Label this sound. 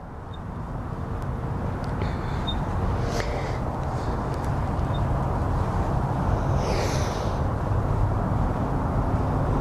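engine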